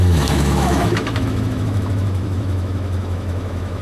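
Suzuki Samurai's 1.3-litre four-cylinder engine revving briefly as the 4x4 climbs up over a ledge, the revs rising and then dropping away in the first second, with a few short knocks around then. It then runs steadily at low revs.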